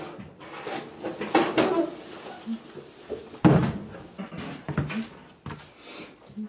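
Sheet-metal electric furnace cabinet being walked and shifted into place by hand: irregular knocks, scrapes and clatter, with a heavy thump about three and a half seconds in.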